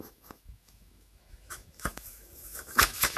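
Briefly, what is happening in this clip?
Pencil scratching on paper in short strokes.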